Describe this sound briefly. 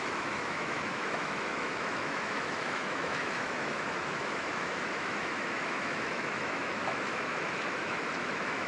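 Fast, bouldery river rushing steadily over rocks.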